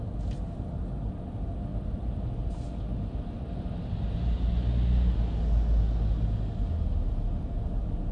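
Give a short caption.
Steady low rumble of a car driving on a wet city road in light rain.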